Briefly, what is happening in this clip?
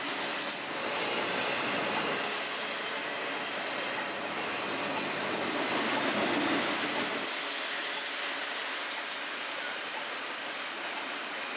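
CN double-stack intermodal freight train rolling past, its wheels running steadily on the rails.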